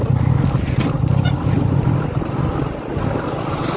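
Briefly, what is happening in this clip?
Motorcycle engine running steadily while riding, with wind noise on the microphone.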